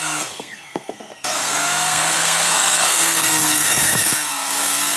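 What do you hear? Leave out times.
Electric power saws cutting old railway-sleeper timber. In the first part come short cuts separated by pauses.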